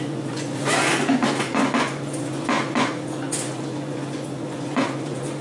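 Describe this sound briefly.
Metal jewelry and pegboard hooks clinking and clicking as pieces are handled on a pegboard display.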